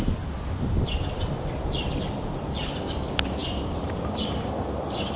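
Small birds chirping, short high chirps repeating about once a second, over a steady low rumble.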